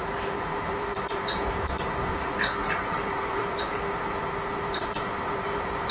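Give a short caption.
Computer mouse clicks, single and in quick pairs, scattered over a faint steady hum.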